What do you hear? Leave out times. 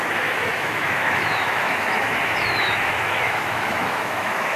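Boeing 777's twin GE90 jet engines giving a steady, even rush as the airliner starts its takeoff roll. A few faint, short, falling high chirps come through above it.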